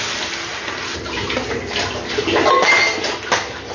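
Gravy poured onto hot tempering in a steel kadai, its sizzle dying away over the first second, then a steel ladle scraping and clinking against the pan several times as the kuzhambu is stirred.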